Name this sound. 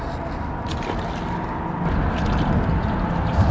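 water lapping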